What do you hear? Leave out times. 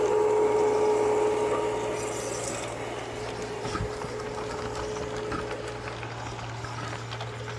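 A G-scale LGB model electric locomotive running past with its freight wagons: a steady motor-and-gear whine over the sound of its wheels on the track.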